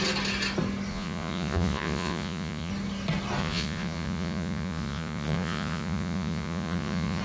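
Three sharp metal knocks against a huge aluminium cooking pot, a couple of seconds apart, as a steel jug is emptied into it and a long ladle stirs; lighter clatter at the start, over a steady low hum.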